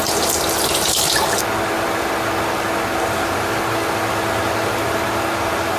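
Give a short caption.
A lidded pan of pickled rau móp stems with garlic cooking on the stove: a steady hiss of sizzling and steaming under the stainless steel lid over a constant hum.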